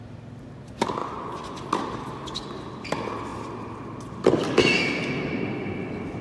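Tennis rally: a racket striking a tennis ball four times, sharp hits about a second apart, each echoing around the indoor arena, the last the loudest.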